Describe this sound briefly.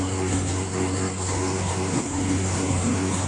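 Grass trimmer's small engine running steadily at high revs while cutting grass, with a steady buzz and a high whine.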